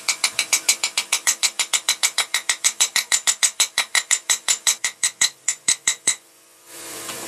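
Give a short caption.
Small hammer tapping a ball bearing into the hub of a ceiling fan's metal end cover.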